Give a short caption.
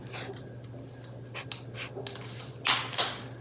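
Felt-tip marker scratching and tapping faintly while marks are drawn, with light handling noise.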